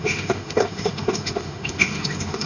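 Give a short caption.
Close-miked crunching of a wet terracotta kulhad (clay cup) being bitten and chewed: irregular sharp crunches and clicks, coming in clusters with short lulls between.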